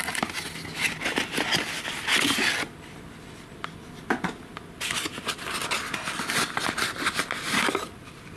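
A small cardboard valve box being handled: its flaps rustle and scrape in two spells of a few seconds each, the loudest scrape about two seconds in. The glass valve is slid out of the box, with a short click near the end.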